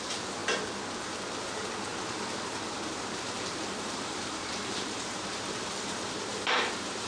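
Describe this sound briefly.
Chicken keema sizzling steadily in a non-stick pan on high heat as the lemon juice and last moisture cook off. A spatula stirs and scrapes it, clicking against the pan in short spells.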